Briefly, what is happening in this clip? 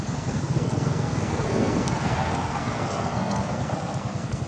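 Wind buffeting the microphone outdoors.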